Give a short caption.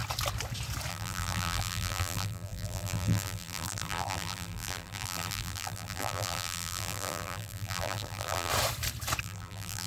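Hands sloshing and splashing in shallow muddy water, with irregular drips and trickles as wet mud and water hyacinth are pulled up, over a steady low hum.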